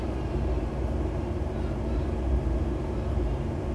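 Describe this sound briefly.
Steady low rumble and hum of background noise.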